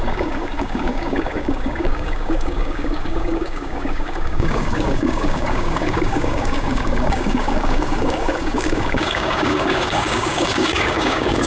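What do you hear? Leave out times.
Creek water trickling steadily over stones, with scattered small crackles.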